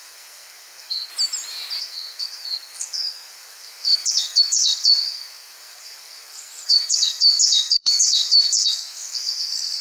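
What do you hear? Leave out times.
Birdsong: high chirps and rapid runs of quick notes.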